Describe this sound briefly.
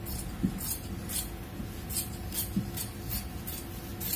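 Scissors cutting through folded lining fabric.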